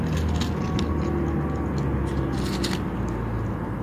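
A cat crunching dry kibble: irregular sharp crunches and clicks over a steady low background hum.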